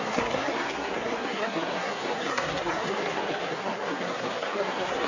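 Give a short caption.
Steady rush of a shallow river's water running over rocks.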